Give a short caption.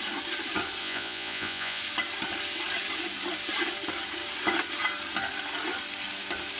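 Ginger-garlic paste and chopped onion frying in hot oil in a metal pot, sizzling steadily. A metal spatula scrapes and taps against the pot as the paste is stirred in.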